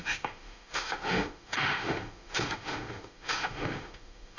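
Chef's knife chopping fresh coriander leaves on a wooden chopping board: a series of irregular knocks of the blade on the wood, the loudest about one and a half seconds in.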